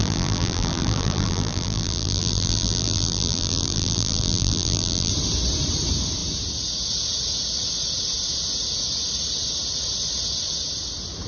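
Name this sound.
wind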